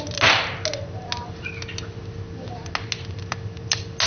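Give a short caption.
Fire burning in a fireplace, crackling with irregular sharp pops, a dozen or so.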